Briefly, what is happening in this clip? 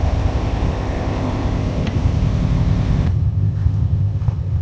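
Off-road 4x4 vehicle's engine running.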